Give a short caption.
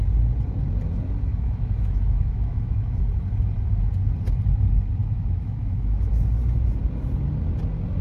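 Steady low rumble of road and engine noise inside a moving car's cabin, with a faint rise in pitch a few times as the car speeds up.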